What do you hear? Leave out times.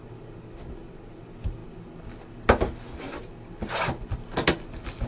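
Small cardboard trading-card boxes being handled, slid off a stack and set on a table.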